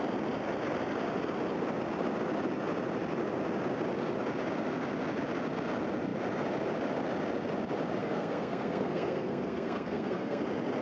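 Surf breaking on a sandy shore, a steady wash of noise, with wind on the microphone. It cuts off abruptly near the end.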